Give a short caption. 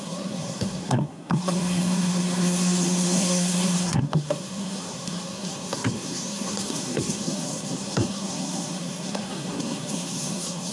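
Clunks, knocks and latch clicks of a car's rear seats being folded and set back in place inside the cabin.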